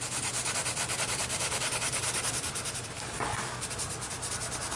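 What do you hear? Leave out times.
Coloured pencil shading on paper: a faint, continuous scratchy rubbing of the pencil across the page.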